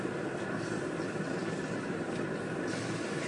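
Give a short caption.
Beef cubes frying in a steel wok, with a spatula scraping and tapping the wok in scattered clicks, over a steady drone.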